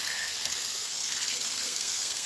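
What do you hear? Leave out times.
Steady rush and splash of a small rocky stream, water pouring from a spout onto the stones.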